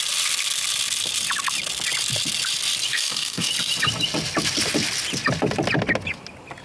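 Dry chicken feed poured from a cup into a plastic gravity feeder: a steady rushing hiss that stops about five and a half seconds in. Pullets cheep and cluck through it and after it.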